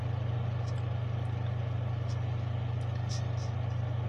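A steady low hum with a few faint, brief clicks over it.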